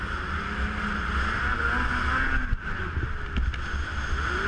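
Snowmobile engine running steadily as the sled rides through powder, with wind buffeting the camera's microphone.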